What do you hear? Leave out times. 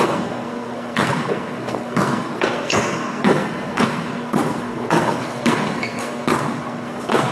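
Basketball being dribbled on a gym floor during one-on-one play.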